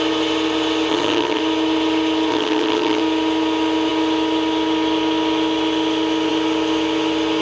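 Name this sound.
milling machine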